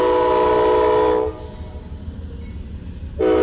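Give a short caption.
Amtrak P42 diesel locomotive's multi-note air horn sounding two long blasts and one short blast, the long-long-short pattern that opens a grade-crossing signal, over the low rumble of the passing train.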